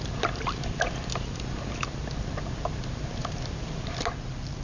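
Metal forceps clicking and scraping against barnacle shells on a sea turtle's carapace: about ten small, sharp, irregular ticks, the loudest a little past three and a half seconds in, over a steady low hum.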